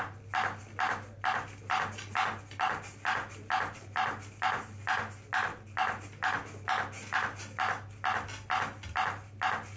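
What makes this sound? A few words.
ping pong ball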